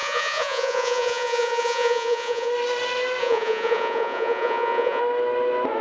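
A Formula One car's engine screaming at high revs as it passes close and pulls away. Its whine peaks and dips about half a second in, then holds a high steady pitch, broken by two quick upshifts near the middle and near the end.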